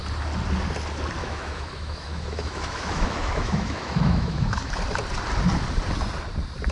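Wind buffeting the microphone in uneven gusts, over the soft wash of water around a small skiff.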